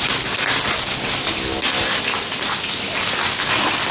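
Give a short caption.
Black plastic wrapping crinkling and rustling as it is cut with scissors and pulled off a cardboard box, with several sharp snips and rips.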